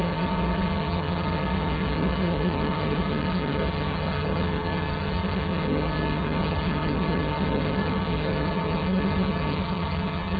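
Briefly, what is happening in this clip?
Steady low electrical hum with its many overtones and nothing else: mains hum on the audio line, with no arena sound coming through.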